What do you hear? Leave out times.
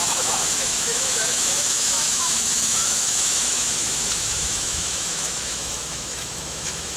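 A steady outdoor hiss like wind on the microphone.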